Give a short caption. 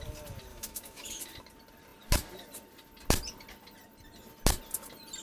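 Plywood panels of a speaker box being handled and fitted, with scattered light knocks and clicks.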